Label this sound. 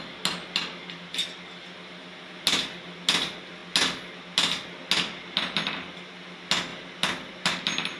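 hammer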